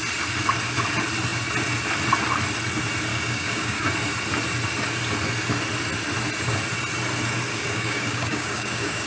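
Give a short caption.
Kitchen tap running steadily into a stainless steel sink filled with water, with a few faint splashes as a hand moves submerged hair up and down.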